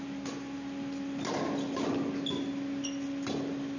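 Badminton rackets striking a shuttlecock in a doubles rally: four sharp hits, the loudest two about half a second apart near the middle, with a few short high squeaks between them, over a steady electrical hum.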